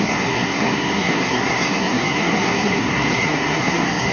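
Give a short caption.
JCB backhoe loader's diesel engine running steadily.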